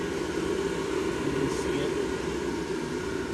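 Airblown inflatable's built-in blower fan running steadily, a constant even whir as it holds the fabric fully inflated.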